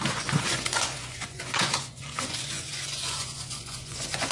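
A sheet of glossy printed paper rustling and crinkling as hands fold and crease it, with a few sharper crackles in the first two seconds, then softer handling.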